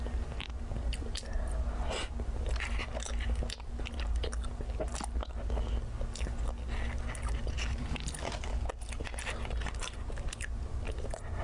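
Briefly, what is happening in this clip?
Close-miked eating sounds of a soft, creamy custard dessert taken by spoon: irregular wet smacks, chewing and licking, with spoon clicks against the cup, over a steady low hum.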